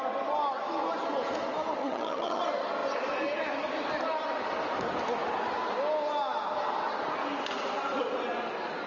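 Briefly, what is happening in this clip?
Overlapping shouting voices around a kickboxing ring throughout, with a few sharp thuds of gloves and kicks landing.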